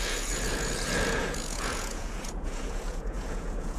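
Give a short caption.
Spinning reel being cranked steadily with a fine mechanical clicking and whirring as a hooked fish is reeled up through the ice hole, with the drag set loose.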